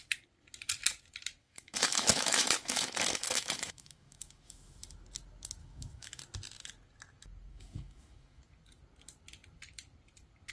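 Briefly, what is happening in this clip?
Crinkly plastic wrap and packaging rustling in several bursts as it is peeled off small plastic toy figures, with small clicks and taps of hard plastic pieces being handled in between.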